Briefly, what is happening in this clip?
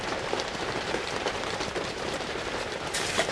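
Rain pattering on the fabric roof of an ice-fishing hut.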